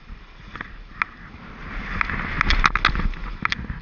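Sliding downhill through deep powder snow: a hiss of snow that swells about halfway through, with several sharp clicks and knocks close to the camera.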